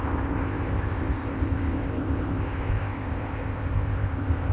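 A steady low mechanical drone: a constant deep rumble with a level hum over it, like a motor or engine running without a break.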